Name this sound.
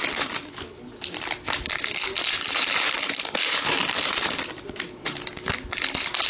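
foil wrapper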